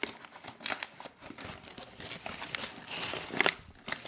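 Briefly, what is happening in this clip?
Cardboard shipping box being torn open by hand: irregular ripping and crackling of cardboard.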